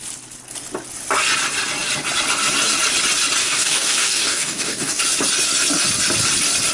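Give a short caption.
A wet dishwasher tablet scrubbed over oven door glass by a plastic-gloved hand.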